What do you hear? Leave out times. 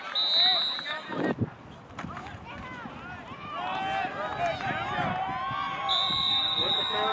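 Many overlapping voices of players and spectators calling out at a football game.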